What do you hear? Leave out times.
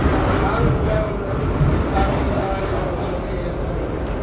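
Cabin running noise of an SMRT C751B metro train pulling out of a station into the tunnel.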